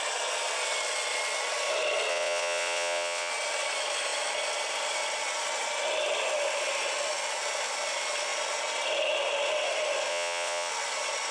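Motorized 1:4-scale Haynes plastic flat-six boxer engine model running: its electric motor turns the crankshaft, pistons, valves and distributor with a steady mechanical whirring that swells slightly every few seconds.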